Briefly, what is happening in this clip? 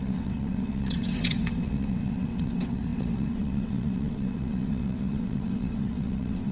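Steady low electrical hum, with a few light clicks and taps of handling.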